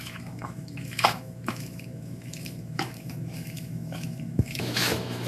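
Spoon stirring and mashing cheese into hot macaroni in a pot: soft squishing with scattered clicks of the spoon against the pot, and one sharper knock about four and a half seconds in. A faint low hum runs underneath.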